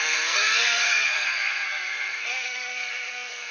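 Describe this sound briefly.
Loader tractor's engine running, its pitch rising and falling as it revs.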